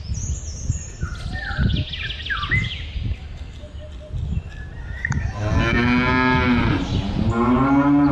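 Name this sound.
cow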